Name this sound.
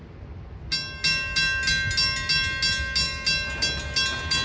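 crossing bell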